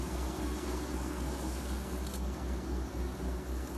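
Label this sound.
airplane cabin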